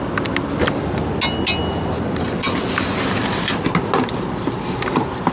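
Irregular sharp metallic clicks and clinks of a socket wrench and extension being fitted onto and worked around a bolt.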